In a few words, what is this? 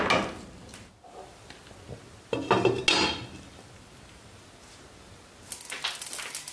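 cookware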